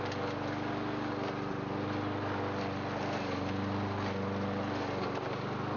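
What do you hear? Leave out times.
Gas push lawn mower running steadily.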